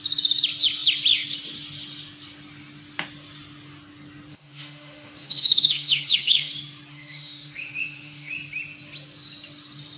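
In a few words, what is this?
bird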